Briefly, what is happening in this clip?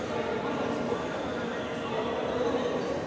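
Steady background ambience of a large indoor arena with faint, indistinct voices; no distinct single sound stands out.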